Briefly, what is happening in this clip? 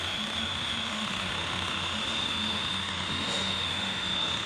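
Corded electric clippers buzzing steadily with a high motor whine as they trim the hair of a cow's tail switch.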